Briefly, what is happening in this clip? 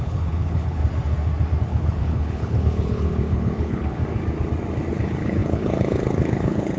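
Maxxi Bimo crawler rice combine harvester's diesel engine running steadily at close range.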